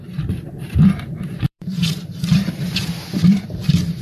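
Thick, congealing scrapple mush being stirred with a paddle in a steel kettle: irregular low thumps and gurgles about every half second. There is a brief dropout about one and a half seconds in.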